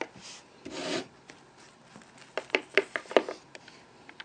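Plastic toy figures being handled and moved across the toy set: a brief rubbing scrape about a second in, then a quick run of light taps and clicks.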